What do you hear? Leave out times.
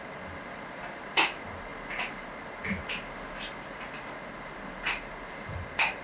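Small scissors snipping through St John's wort stems. There are about seven short, sharp snips, spaced irregularly.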